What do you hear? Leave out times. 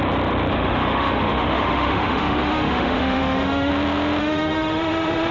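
XY250STXE quad's engine running under way on a rough dirt track, its pitch rising several times as it is opened up.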